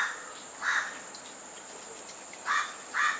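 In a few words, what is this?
animal calls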